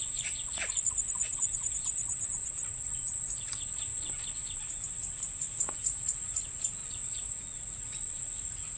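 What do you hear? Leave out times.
Marsh ambience: a steady high-pitched insect drone, with rapid chirping trills over it now and then.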